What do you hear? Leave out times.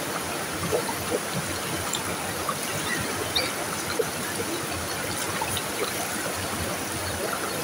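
Creek water running over rocks: a steady rush with small trickles and plops scattered through it.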